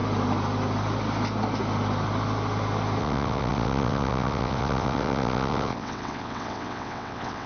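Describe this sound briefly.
Diesel engine of a Tata Hitachi EX70 mini excavator running steadily at idle.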